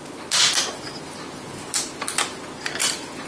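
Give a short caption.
Scattered handling noises of a metal LCD panel being reassembled: short clicks, taps and scrapes of wires and small parts against the backplate, with Kapton tape being pulled from its roll.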